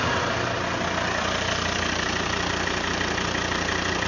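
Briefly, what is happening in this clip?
Volvo ARDIC 912D fuel-fired coolant pre-heater running, with a steady whirring drone from its combustion fan and burner: the heater working again after repair.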